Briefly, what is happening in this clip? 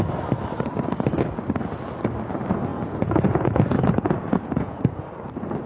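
Fireworks display.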